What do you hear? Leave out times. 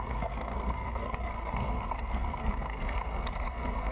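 A racing go-kart's engine running hard through a race, heard from a camera mounted on the kart itself, over a heavy low rumble of wind and chassis vibration. The level stays loud throughout.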